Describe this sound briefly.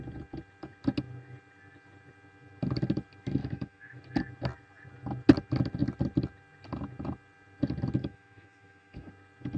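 Computer keyboard typing in irregular bursts of keystrokes, with a steady electrical hum underneath.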